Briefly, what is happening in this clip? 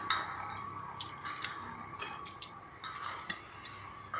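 Steel guy-wire fittings (turnbuckle, shackles, wire-rope clips) and a spanner clinking and rattling together as they are handled and fitted, in many short, irregular metallic clinks.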